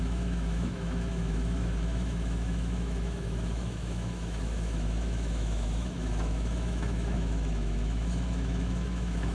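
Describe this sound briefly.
Diesel engine of a Doosan DX140W wheeled excavator running at a steady speed while the machine works its boom and arm, a constant low rumble with an even hum.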